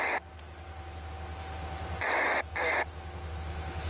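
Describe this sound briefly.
Approaching freight train's diesel locomotives, led by an EMD SD60E, with a steady low rumble.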